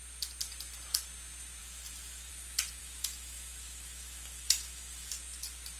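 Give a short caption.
Computer keyboard being typed on: scattered, irregular keystrokes, about nine in all, over a faint, steady low hum.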